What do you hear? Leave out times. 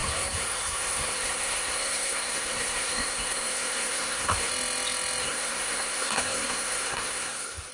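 A few short clicks and taps as small vintage fountain pen parts are handled, over a steady hum.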